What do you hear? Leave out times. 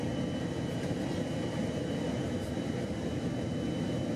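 Steady jet cabin noise inside an Airbus A321-211 climbing out after takeoff: the rush of airflow with the hum of its CFM56 turbofan engines.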